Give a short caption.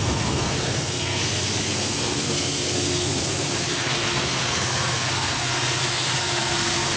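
Diesel locomotives at the head of a loaded Norfolk Southern coal train, running loud and steady as they haul upgrade and approach.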